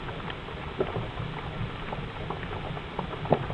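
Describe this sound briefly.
Underwater ambience: a dense, irregular crackle of small clicks over a low, uneven rumble, as heard through an underwater camera.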